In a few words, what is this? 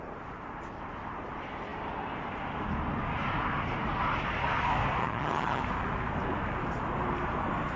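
traffic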